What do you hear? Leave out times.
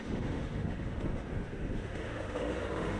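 Enduro motorcycle engine heard from on board, its revs rising and falling over rough trail, with wind and frequent knocks and rattles from the bumps.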